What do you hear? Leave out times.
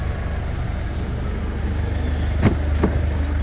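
Steady low hum of a Mercedes-Benz C220's 2.1-litre CDI four-cylinder diesel idling, heard from inside the cabin.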